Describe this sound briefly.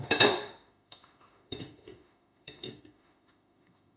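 A person eating a sandwich and salad: chewing and biting with sharp crunches at irregular intervals.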